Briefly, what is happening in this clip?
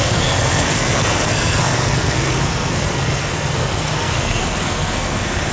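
Steady street traffic made mostly of small motor scooters and motorbikes riding past, their engines blending into a continuous hum with no single vehicle standing out.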